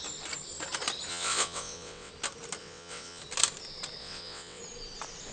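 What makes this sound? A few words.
birds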